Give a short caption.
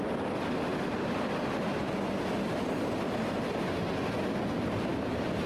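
Freight cars rolling past: a steady, unbroken noise of steel wheels running on the rails as a long train of gondolas, covered hoppers and tank cars goes by.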